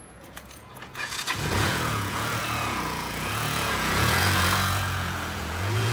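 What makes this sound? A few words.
motorcycle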